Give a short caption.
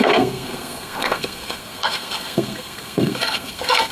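A wooden spatula scraping food out of a cast iron skillet onto a plate, in a series of separate scrapes and knocks.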